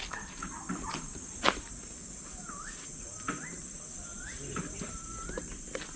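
Rainforest ambience: a steady high insect drone, with a few short rising and falling bird whistles in the middle. Scattered taps and clicks, the sharpest about one and a half seconds in.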